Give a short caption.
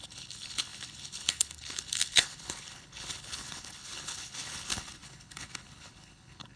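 Plastic bubble wrap being crinkled and pulled open by hand.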